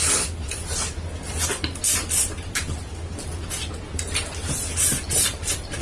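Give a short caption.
Several people eating with their hands: wet lip smacks, chewing and finger-sucking come as a string of short irregular clicks and squelches. A low steady hum sits underneath.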